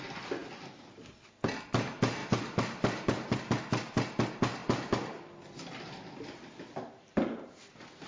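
Hammer tapping down Delft casting clay packed into a metal mould frame: a quick run of blows, about five a second, for some three and a half seconds starting about one and a half seconds in, then one more single blow later on.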